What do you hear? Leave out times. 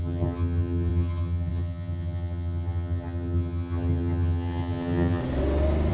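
Vehicle engine and road noise heard from inside the cab while driving.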